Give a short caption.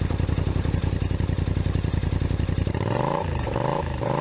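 Kymco AK 550i scooter's parallel-twin engine through an Akrapovic slip-on exhaust, revved standing still.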